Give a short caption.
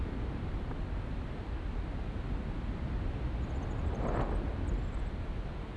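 Wind from flight rushing over the microphone of a stick-held action camera under a tandem paraglider: a steady, loud low rumble.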